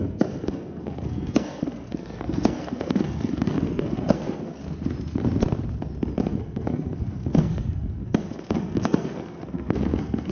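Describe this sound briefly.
Fireworks going off all around: a constant mix of pops, crackles and bangs, many overlapping.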